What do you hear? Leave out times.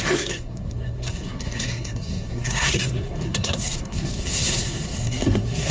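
Steady low hum inside a car's cabin with the engine idling at a standstill in traffic. Scattered short clinks and scrapes come through it.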